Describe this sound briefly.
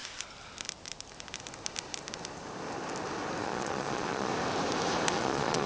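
Campfire crackling with scattered sharp snaps.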